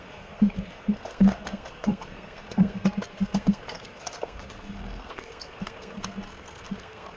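Close-miked wet eating sounds: fingers squelching through curry-soaked rice, and lips smacking and chewing as meat is bitten off a leg piece in spicy mutton curry. The short wet smacks come thick and fast for the first few seconds, then more sparsely.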